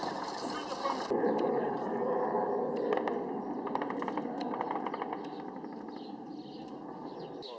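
Outdoor ambience with indistinct background voices and a run of faint clicks or taps in the middle; the background sound changes abruptly about a second in and again near the end.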